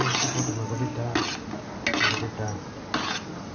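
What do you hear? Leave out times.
Perforated metal ladle scraping and knocking against the side and bottom of a large metal pot while stirring fried rice, about seven strokes at uneven intervals.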